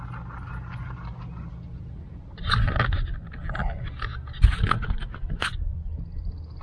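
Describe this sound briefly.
Intermittent scrapes and clicks of handling on a plastic paddle boat, in short clusters over a low steady rumble, as a bite is worked.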